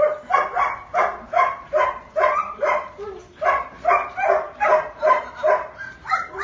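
Dog barking steadily, about two short barks a second, without a break.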